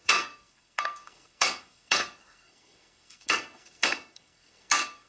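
Hand hammer striking a hot iron bar on the anvil as a square corner is forged: about eight blows, four quick ones, a pause of about a second, then four more. Some blows leave a brief ringing tone from the anvil.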